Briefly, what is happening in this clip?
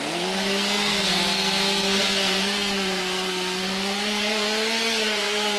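Chainsaw cutting wood: the engine runs at high speed and dips sharply in pitch a few times under the load of the cut before recovering.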